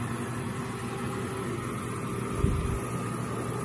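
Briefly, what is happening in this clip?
Small CNC milling machine running its final pass cutting aluminium, a steady machine hum through the shop.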